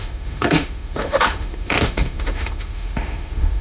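Trading cards and a plastic card sleeve being handled on a table: two sharp clicks, one under a second in and one about two seconds in, then soft plastic rustling.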